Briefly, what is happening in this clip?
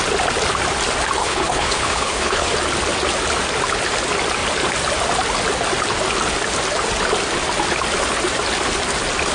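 Mountain stream rushing and splashing over boulders in small cascades.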